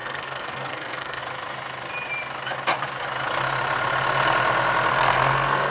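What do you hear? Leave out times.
John Deere tractor's diesel engine running steadily.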